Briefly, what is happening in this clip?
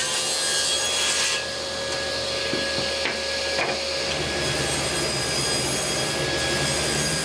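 Table saw running and ripping spalted maple into strips: a steady motor and blade whine under the hiss of the cut.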